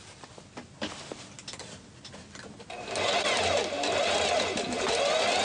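Singer electric sewing machine stitching through fabric. It starts about halfway in and runs on steadily, its speed drifting slightly up and down as the cloth is fed through. Before that come only a few faint clicks.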